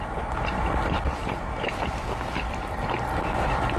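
Chewing food close to a clip-on microphone: a run of small, irregular mouth clicks and smacks at a low level.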